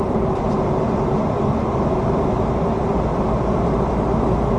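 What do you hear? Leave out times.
Airbus A330-300 passenger cabin in flight: the steady, deep roar of the engines and the airflow over the fuselage.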